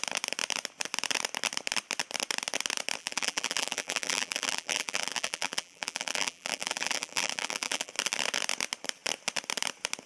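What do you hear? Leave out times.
WD3012 Diamond Rain ground fountain firework spraying.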